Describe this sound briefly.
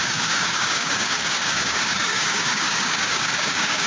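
Waterfall pouring and white water rushing over rocks, a steady hiss-like rush.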